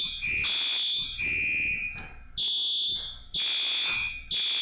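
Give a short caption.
Fire alarm horns sounding the temporal-three evacuation pattern: three loud buzzing blasts.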